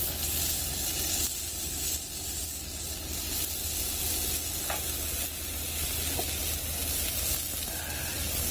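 Strips of Hanwoo beef sizzling on a hot stone griddle heated by a portable gas burner, a steady frying hiss. A steady low rumble runs underneath.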